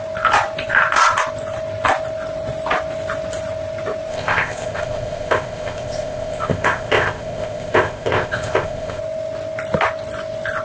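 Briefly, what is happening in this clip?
Close-miked chewing and crunching of fried chicken with the microphone held at the lips.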